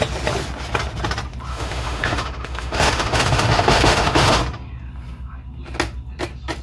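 Disposable aluminium foil baking pan shaken on the stovetop, a crinkly rattling that runs for about five seconds to settle the cake topping evenly, then stops; a few separate sharp taps follow.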